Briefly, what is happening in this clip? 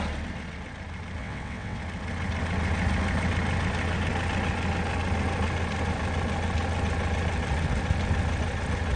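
A Fiat 125p's 1.3-litre four-cylinder engine idling at low revs, a litre of diesel mixed into its oil as an engine flush.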